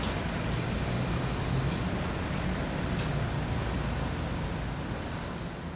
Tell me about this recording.
Cars passing by, a key feature of the main street. The square is surrounded by a parking and Konstantinou Zavitsianou street.